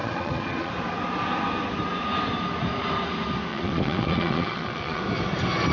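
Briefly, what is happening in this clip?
Rail noise of an ICE high-speed train moving away along the track, a steady rush with faint whining tones. After a sudden cut, a blue regional electric multiple unit rolls into the platform.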